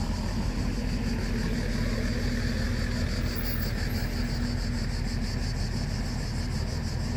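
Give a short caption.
Steady low rumble of an idling coach bus's diesel engine, holding an even pitch without revving.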